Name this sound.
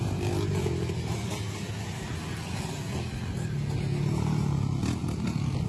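motorcycle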